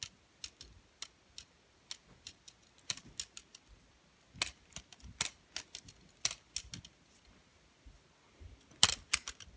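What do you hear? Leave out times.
Plastic LEGO Technic beams and pins of a hand-worked four-bar-linkage puncher clicking and clacking as the arm is snapped out and back.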